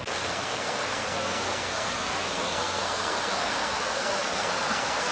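Steady rush of a fast-flowing creek running over rocks, running high after three days of heavy rain and, by the hiker's reckoning, probably in a small flood.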